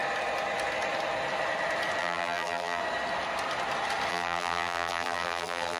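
Menards O gauge tank cars with die-cast metal wheels rolling along three-rail toy train track: a steady running rumble with faint, irregular clicks from the wheels over the track.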